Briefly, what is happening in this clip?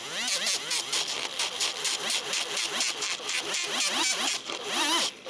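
Small brushed DC can motor running with a screwdriver tip held on its commutator in place of a brush: it stutters in rapid pulses.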